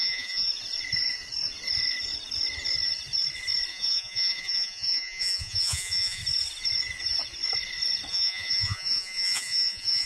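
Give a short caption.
Forest insects calling: several high, pulsing calls overlap.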